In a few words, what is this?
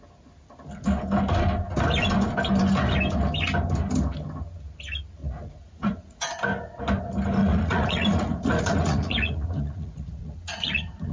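budgerigar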